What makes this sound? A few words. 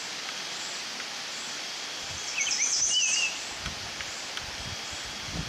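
bird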